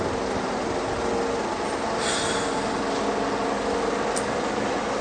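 Steady road-traffic noise with the low hum of a running vehicle engine. There is a short hiss about two seconds in and a brief click later on.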